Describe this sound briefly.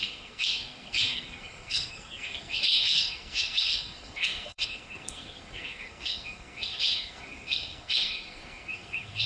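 Small birds chirping.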